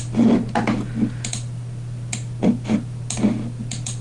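Computer mouse clicking: several short, sharp clicks at irregular intervals, over a faint steady low hum.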